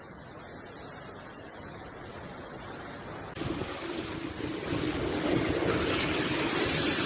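Heavy rain and floodwater running through the streets, a steady rushing hiss that grows louder. About three and a half seconds in it turns abruptly louder, with wind buffeting the microphone.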